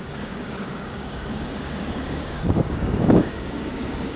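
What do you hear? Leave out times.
Honda Bros 160 single-cylinder engine running steadily while riding at city speed, with wind rushing over the microphone.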